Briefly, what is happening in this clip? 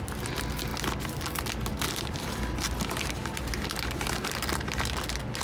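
Paper treat bag crinkling and rustling as it is handled and opened, with many irregular sharp crackles.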